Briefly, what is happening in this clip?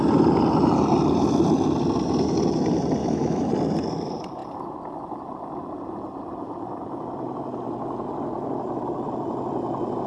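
Motor and gears of a 1/6-scale RC Willys Jeep crawler running as it drives over dirt.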